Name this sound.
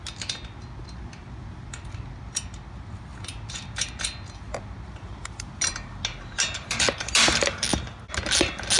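socket wrench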